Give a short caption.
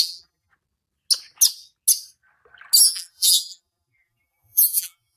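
Baby monkey giving short, shrill squeaks over and over while being bathed, a sign of distress at the wash.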